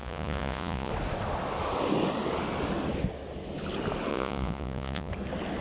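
Wind buffeting the microphone in a steady rumble, with small waves lapping at the shore.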